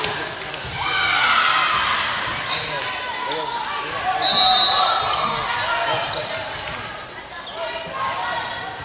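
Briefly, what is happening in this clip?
Indoor volleyball match: players and spectators shouting and cheering, the ball thudding off hands and arms, and several short high referee's whistle blasts spread across the stretch, all echoing in a large gym.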